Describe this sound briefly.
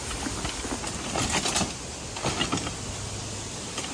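Folding camping cot's metal frame clicking and rattling as it is unfolded and set up, in irregular sharp clicks and knocks.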